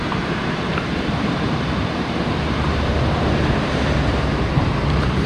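Steady outdoor background noise: a low, fluctuating rumble under an even hiss, with no distinct events.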